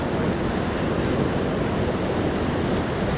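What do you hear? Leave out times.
Mountain stream rushing over boulders in whitewater rapids close by, a loud, steady noise of running water.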